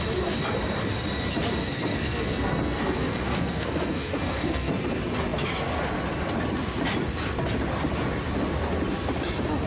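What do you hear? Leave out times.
Freight train cars rolling past close by: a steady rumble of steel wheels on rail with scattered clicks over the rail joints.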